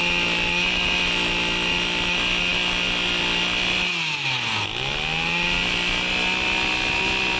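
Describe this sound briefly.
Two-stroke engine of a used Japanese Maruyama 26cc brush cutter test-run.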